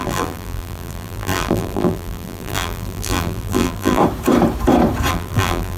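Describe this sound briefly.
Knife chopping raw beef finely on a wooden cutting board: runs of sharp knocks with short pauses between them.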